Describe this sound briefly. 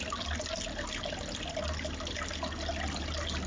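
Aquarium water trickling and bubbling steadily, a dense fizz of small splashes that does not change much.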